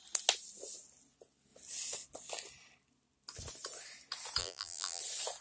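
Rustling and scuffing handling noise with scattered short, sharp clicks and taps, coming in spells with short quiet gaps.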